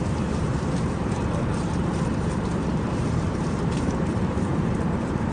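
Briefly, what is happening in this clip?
Steady cabin noise of a jet airliner in flight: a constant low roar of engines and airflow that does not change.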